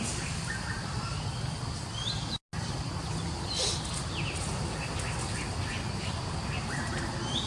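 Outdoor ambience: scattered short bird chirps and calls over a steady low rumble. The sound cuts out for a moment about two and a half seconds in.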